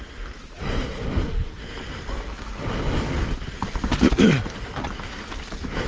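Mountain bike riding down a wet, muddy trail: tyre noise, knocks and rattles of the bike over the ground, and wind on the microphone. A brief falling tone sounds about four seconds in.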